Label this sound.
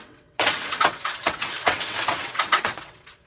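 breaking glass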